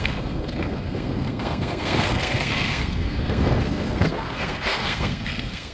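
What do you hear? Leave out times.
Wind buffeting the camera's microphone.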